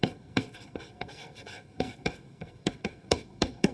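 Mungyo soft pastel stick scratching across pastel paper in short, quick strokes: about a dozen brief, irregular scratches.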